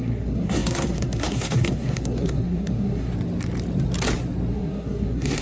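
Steady low hum of grocery-store freezer refrigeration, with several short crinkly rustles.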